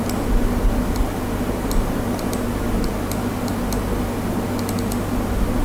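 Steady background hum with a faint steady tone, with about a dozen faint, irregularly spaced high-pitched clicks.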